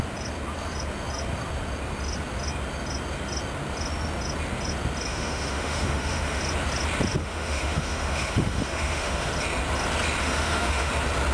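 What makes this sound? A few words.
train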